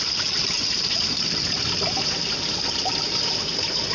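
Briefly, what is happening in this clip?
Running water trickling steadily, a high hiss with small splashes.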